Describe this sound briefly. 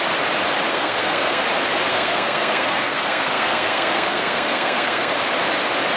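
The Rhine Falls rushing steadily: a great mass of river water pouring over rocks and churning into white water below, as one even, unbroken roar of water.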